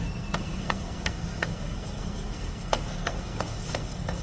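Cleaver chopping cooked duck on a round wooden chopping block: two runs of five quick chops, about three a second, with a pause of just over a second between them. A steady low rumble runs underneath.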